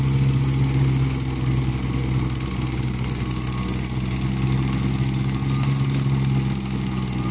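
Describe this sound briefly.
Red Roo SP5014 ETRX 33 hp tracked stump grinder running hard, its cutter wheel grinding into a liquidambar stump.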